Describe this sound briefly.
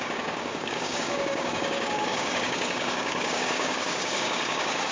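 Grinding rasp from a 2006 Subaru Forester's rear brake, a rusted, scored rotor scraping as the wheel turns, pulsing rapidly.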